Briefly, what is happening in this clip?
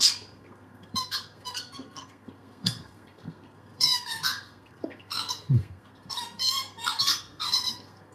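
A dog's squeaky toy squeaked over and over in short high-pitched bursts, sometimes one squeak, sometimes a quick run of several, with pauses between, as a Scottish Terrier puppy plays with it.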